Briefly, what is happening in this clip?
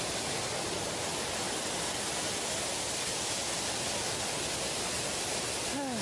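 Large plaza fountain's water jets splashing.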